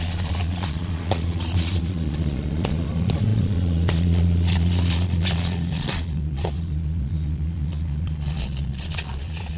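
Scraping and rustling as a clear plastic tub is handled and moved over a magnet, the crushed iron-rich rock grains inside sliding across the plastic, with scattered light clicks. It is louder around the middle.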